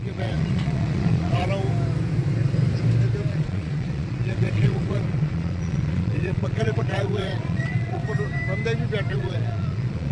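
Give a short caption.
Motorcycle engine running steadily at low speed through busy street traffic, with people's voices around it and a couple of short horn toots.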